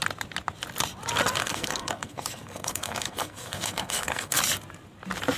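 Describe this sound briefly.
Plastic courier mailer envelope being torn open by hand along its sealed edge, with irregular crackling, crinkling and tearing rustles throughout.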